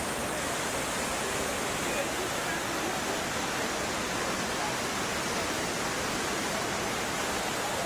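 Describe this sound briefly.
Steady, loud rush of water falling down the walls of the 9/11 Memorial reflecting pool, a large man-made waterfall cascading into a square basin.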